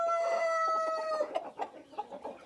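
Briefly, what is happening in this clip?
Blue Australorp chickens clucking steadily.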